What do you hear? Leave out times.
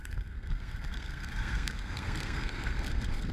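Strong gusting storm wind buffeting the microphone over the rush of heavy storm surf breaking and washing ashore. The gusts swell several times.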